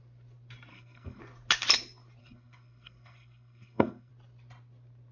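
A pistol being handled and turned over in the hands: a quick cluster of sharp metallic clicks about two seconds in, and a single knock about four seconds in, over a steady low hum.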